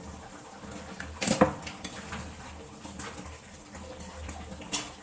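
A metal ladle stirring chicken curry in an aluminium kadhai, with a sharp metallic clank about a second in and a lighter one near the end. A steady hiss from the pot cooking runs underneath.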